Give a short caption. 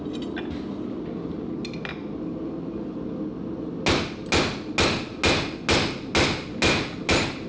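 Hand hammer striking red-hot stainless steel on an anvil. A few scattered blows come first.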